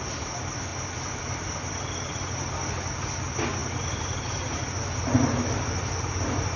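Crickets chirring steadily in a continuous high trill over a faint low rumble from an approaching train, which grows a little louder toward the end. A short soft knock comes about five seconds in.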